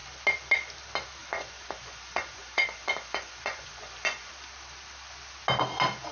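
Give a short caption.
Boiled potato chunks being tipped from a plate into a pan of tomato and pepper sauce.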